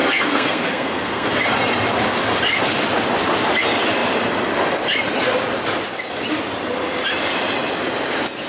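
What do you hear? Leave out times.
Double-stack container cars of a BNSF freight train passing close at speed: steel wheels running on the rails in a steady loud rush, with repeated clicks and clanks.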